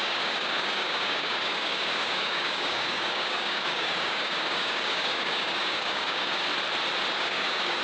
Lluvia audio original
Sonido de lluvia grabada mientras caía sobre el techo de láminas de latón de una casa campestre. El audio está sin editar.
rain, relax, lluvia